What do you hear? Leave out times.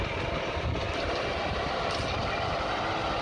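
DAF truck's diesel engine running as the car-carrier truck drives up and idles.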